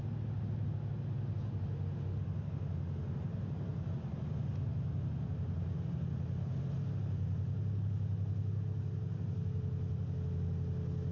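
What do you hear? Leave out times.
A high-speed catamaran passenger ferry running past at speed, its engines giving a loud, steady low drone.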